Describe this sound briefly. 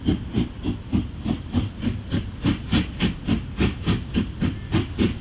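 Steam locomotive working under steam.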